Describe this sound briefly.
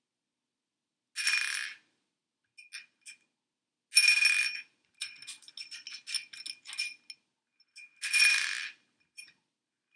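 Marbles dropped one at a time into a glass bowl, each landing with a short ringing clink.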